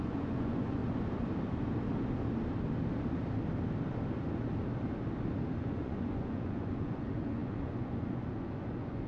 this is a dark and infrequently visited narrow corner, between houses and the railroad embankment. an aircon ventilator is slightly moving, another train passes.
Cologne, Germany, December 2012